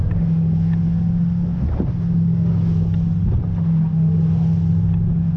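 Motorboat engine droning steadily at speed over open water, with wind buffeting the microphone and spray rushing off the bow as the hull cuts through choppy sea.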